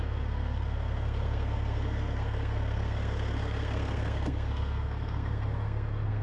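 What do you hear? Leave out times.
Heavy semi-truck diesel engine idling steadily, a deep even rumble.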